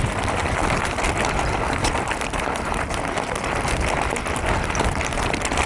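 A unicycle tyre rolling down a loose stony track, with gravel crunching and scattered sharp clicks and pops over a steady rumble.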